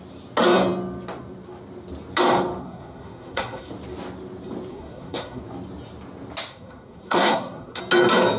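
Metal parts knocking and clanking in about half a dozen irregular strikes, some leaving a short ring, as a fence rail is fitted along the edge of a JET JWBS-18Q bandsaw's table.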